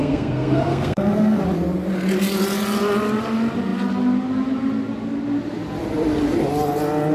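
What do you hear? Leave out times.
Race car engines revving hard as the cars pass one after another. The pitch keeps climbing through the gears, drops at each shift and falls away under braking, with several engines overlapping.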